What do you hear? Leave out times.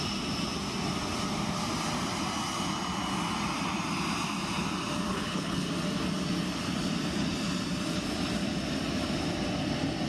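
Panavia Tornado's twin RB199 turbofan engines running on the ground at low power: a steady high whine over a dense rumble.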